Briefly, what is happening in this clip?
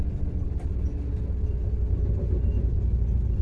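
Cabin sound of an Alstom LINT diesel multiple unit under way: a steady low diesel drone and rail rumble, with the engine note shifting in pitch now and then and scattered light clicks from the track.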